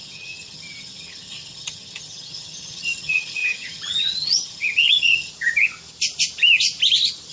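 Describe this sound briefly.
White-rumped shama singing close by.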